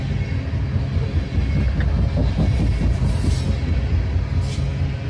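Loaded coal hopper cars of a freight train rolling past: a steady low rumble of steel wheels on rail with clicking and knocking over the joints, and brief high-pitched wheel squeals about three seconds in and again near the end.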